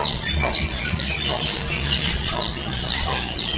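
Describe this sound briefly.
Birds chirping.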